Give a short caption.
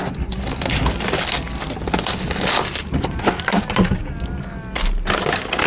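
Cardboard trading-card boxes and cards handled on a tabletop: irregular rustling, sliding and light taps, with a few sharper knocks as boxes are set down.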